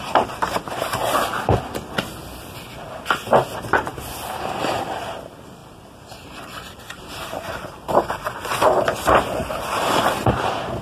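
Pages of a large paperback colouring book being turned: paper rustling and flapping, with several sharp soft taps as pages are handled and smoothed down. It goes quiet for about two seconds halfway through, then the rustling starts again.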